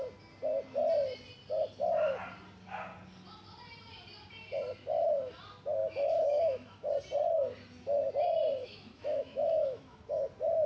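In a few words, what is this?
dove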